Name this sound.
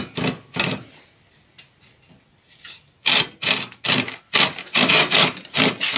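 handsaw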